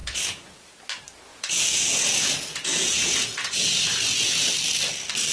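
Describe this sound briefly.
Tiny electric drive motor and gears of a 1:60 mini radio-controlled car whining in bursts as the throttle is pressed and let off.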